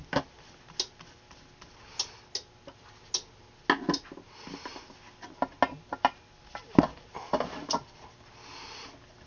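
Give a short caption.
Scattered light clicks and taps of a screwdriver and crimped wire lugs at a variable frequency drive's terminal block as a wire is fastened, with faint rustling of work gloves.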